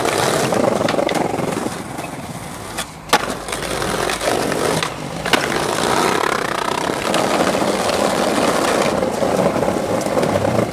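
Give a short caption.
Skateboard wheels rolling over brick pavers in a continuous rough grind, with about five sharp cracks of the board striking the ground during tricks.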